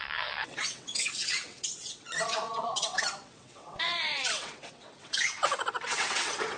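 Monkeys screeching and squealing in a string of harsh cries, with a few pitched calls that fall in pitch about halfway through.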